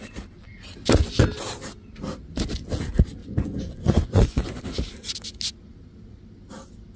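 Close handling noise of a phone being propped up with pieces of cardboard. There are two sharp knocks about a second in, then a run of taps and scraping of cardboard, which stops about five and a half seconds in.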